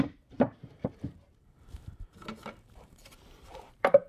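Plywood speaker cabinet parts knocking and tapping as they are handled and fitted together: several sharp wooden knocks in the first second or so, then softer scattered taps.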